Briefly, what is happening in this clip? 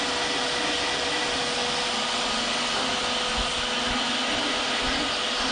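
Electric belt file (narrow-belt finger sander) running at full speed, its abrasive belt grinding down a weld seam in sheet-steel bodywork, with a steady motor whine under the grinding noise.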